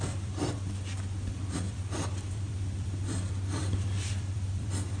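Pencil drawing on paper: faint, short scratching strokes at an irregular pace as small mountain symbols are sketched into hexes.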